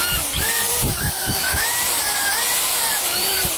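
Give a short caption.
Power drill spinning a rotary brush against rusty cast iron, scouring rust from inside a bore; the motor's pitch dips and rises as the brush is pressed in and eased off.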